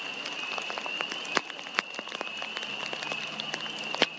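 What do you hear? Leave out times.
Rain falling, with irregular single drops ticking sharply close to the microphone, likely on the poncho covering the camera. Behind it runs a steady high-pitched drone.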